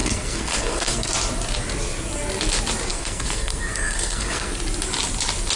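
Rubik's cube layers being turned by hand: faint, irregular plastic clicks.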